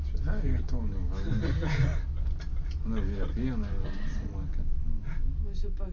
Walking inside a pedestrian tunnel then taking the elevator to the upper part of the town. The sound of steps and people talking in the reverbing tunnel- then the enclosed atmosphere inside the elevator and finally an automatic voice and the opening of the elevator door.
international city scapes - topographic field recordings and social ambiences